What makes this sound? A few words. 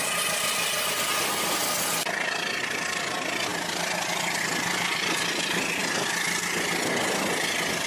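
toy train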